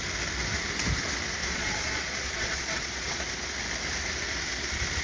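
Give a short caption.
Small clicks and taps of hands fitting wire connectors and parts onto a Riso duplicator's thermal print head, over a steady hiss.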